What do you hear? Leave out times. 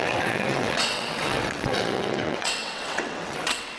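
Skateboard tries at a crooked grind fingerflip on a metal flat rail: about six sharp clacks and knocks as the board hits the rail and slaps the concrete floor, with wheels rolling in between.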